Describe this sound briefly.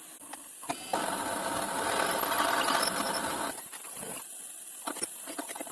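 CNC milling machine cutting into a metal plate with a small cutter: a steady high spindle whine.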